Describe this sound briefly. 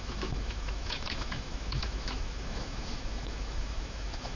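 Computer keyboard typing.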